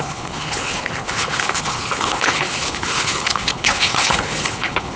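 Pages of a handmade junk journal being turned and handled: soft paper rustling with scattered light clicks and taps, a few sharper ones in the second half.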